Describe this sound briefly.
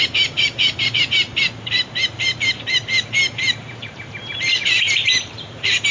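Birdcall lure recording playing for bird trapping.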